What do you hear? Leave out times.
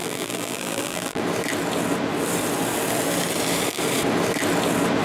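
Blue painter's masking tape being peeled off freshly painted cast-iron shaper parts: a steady noisy peeling with a few small clicks scattered through it.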